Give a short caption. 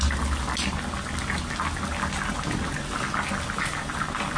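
Chicken curry simmering in a wok, the thick sauce bubbling with many small pops and an occasional sharper click.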